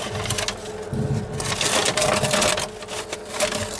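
Scraping and rubbing on the bare wooden boards inside an old trunk, an irregular run of scraping strokes that is loudest about one and a half seconds in, as the remains of the old paper lining are cleaned off.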